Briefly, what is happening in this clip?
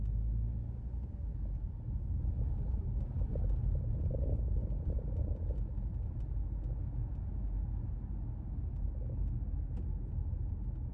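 Car being driven: a steady low rumble of engine and tyre noise.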